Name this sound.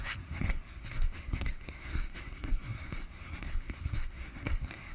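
footsteps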